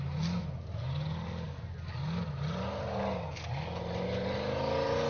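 Formula Offroad buggy engine revving hard in short bursts, its pitch rising and falling several times, then rising steadily near the end under load as the buggy climbs a steep dirt hill.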